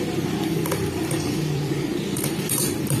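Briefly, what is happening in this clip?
Two homemade Beyblade spinning tops humming as they spin in a small stadium, clacking against each other several times.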